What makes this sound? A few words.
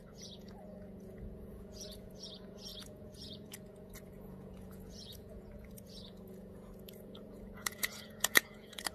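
dog chewing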